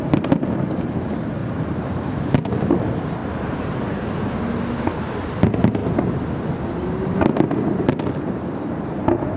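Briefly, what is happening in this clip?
Aerial firework shells bursting in a display: about a dozen sharp bangs at uneven intervals over steady background noise.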